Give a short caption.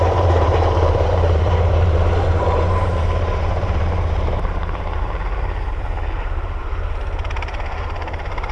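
Sikorsky S-92A helicopters running loud, with a steady low rotor hum under turbine noise.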